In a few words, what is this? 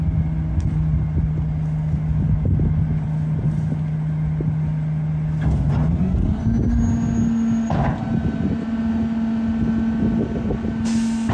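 garbage truck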